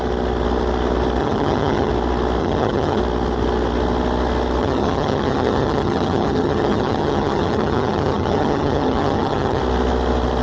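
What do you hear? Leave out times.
ScoutZero electric paramotor's motor and propeller running steadily in flight, an even drone of several steady tones over a low rumble.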